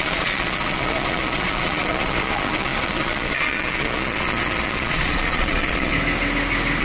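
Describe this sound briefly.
Mercedes S400 Hybrid's freshly rebuilt petrol V6 idling steadily under an open bonnet.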